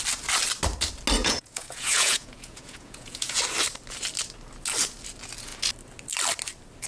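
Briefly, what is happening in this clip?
A knife slicing an onion on a wooden cutting board. A few scattered clicks come first.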